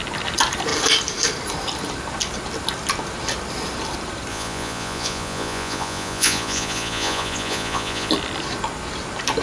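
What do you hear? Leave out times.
Irregular light clicks and taps of a small fork or knife against a glass dish of watermelon chunks, about a dozen spread unevenly.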